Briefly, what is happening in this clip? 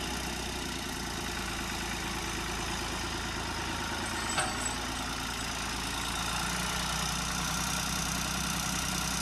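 1988 Ford 4610 tractor's three-cylinder engine running steadily at low speed as the tractor drives.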